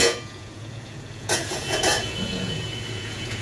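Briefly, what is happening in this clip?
Vegetables frying in oil in an iron kadhai on a gas stove, sizzling steadily.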